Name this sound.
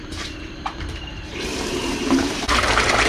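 running water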